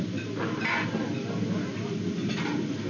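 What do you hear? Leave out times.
Eating utensils clicking and scraping against a bowl during a meal, over steady background noise. A few separate clicks.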